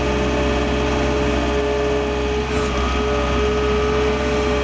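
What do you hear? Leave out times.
2006 John Deere 320 skid steer loader's diesel engine running steadily while it pushes snow with a pusher blade, heard from the cab.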